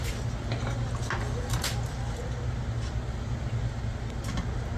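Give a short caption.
A few short, sharp clicks of a spatula and tongs knocking against a metal cooking pot as a sauce-coated fried fish is lifted out.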